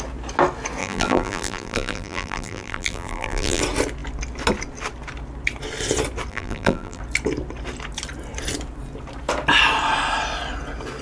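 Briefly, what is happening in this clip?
Close-up eating sounds: chewing mouthfuls of army stew and rice, with a spoon clicking against a bowl many times and a few slurps of broth.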